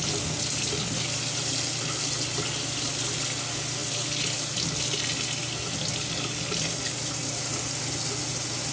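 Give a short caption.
Running water pouring steadily onto a window air conditioner's plastic mesh filter and splashing into a utility sink as the filter is rinsed clean.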